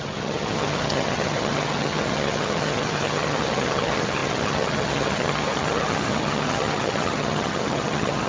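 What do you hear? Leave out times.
Rushing floodwater pouring over and around a concrete low-flow creek crossing that is being overtopped, a steady roar of turbulent water.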